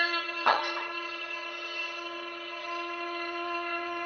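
A steady drone note held on one pitch with many overtones, the tonic drone of a Carnatic lesson sounding on its own between sung phrases. A brief rustle cuts across it just under a second in.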